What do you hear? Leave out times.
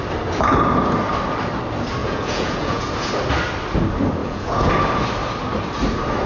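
Bowling alley din: bowling balls rolling down the wooden lanes with a continuous rumble, and several sharp crashes of pins being struck. A high whine from the lane machinery comes and goes over it.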